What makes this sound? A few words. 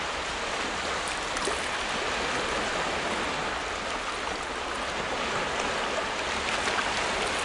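rain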